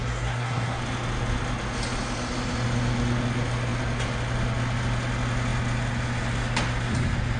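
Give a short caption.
Electric motor of an overhead hangar door humming steadily as the door rises, with a few sharp clicks along the way.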